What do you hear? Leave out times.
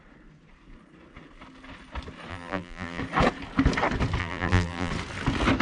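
Mountain bike ridden over a rocky trail feature, coming closer: tyres crunching and clattering on rock and dirt, with sharp knocks of wheels and frame.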